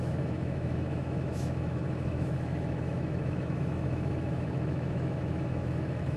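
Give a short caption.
Steady engine and road noise of a vehicle being driven on a winter highway, heard from inside the cab: an even, unchanging drone with a low hum.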